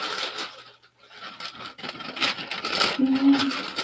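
Cardboard box being shifted and rubbed on a craft cutting mat: irregular scraping and rustling with short knocks, and a short low hum about two and a half seconds in.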